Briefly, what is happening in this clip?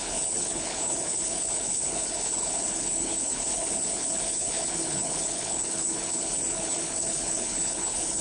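Food-processing plant machinery running steadily: a constant mechanical din from conveyors and processing machines, with a high, steady whine over it.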